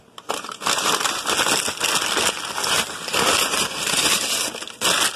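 Brown paper takeaway bag rustling and crinkling as it is handled and opened, with irregular crackling strokes throughout.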